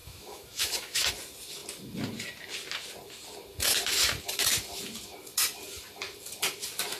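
Child's scissors snipping paper, with the paper rustling as it is handled: scattered short crisp snips and rustles, the loudest a little past three and a half and four and a half seconds in and at six.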